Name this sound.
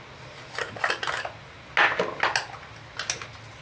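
metal tin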